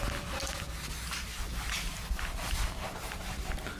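A cloth duster rubbing across a whiteboard, erasing marker writing in a string of short scratchy wiping strokes.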